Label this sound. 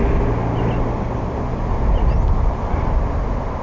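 scooter engine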